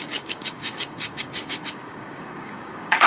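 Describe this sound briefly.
A small hand brush scrubbing dirt off a small steel bearing block of a lathe's cross-slide screw, in quick short strokes over several bouts, to work loose dirt softened with water displacer.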